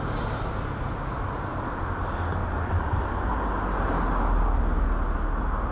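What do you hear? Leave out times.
Motorcycle and street traffic noise: a steady low rumble with a hiss that swells and fades at times.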